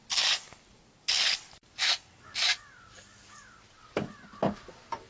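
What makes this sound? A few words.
water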